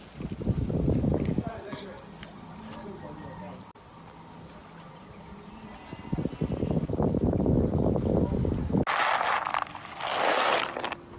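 Outdoor ambience with faint background voices, low rumbling noise twice and a loud rustling burst near the end.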